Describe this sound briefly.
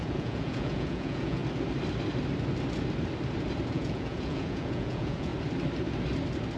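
ST44 ('Gagarin') diesel locomotive running, a steady rumble heard from inside its cab.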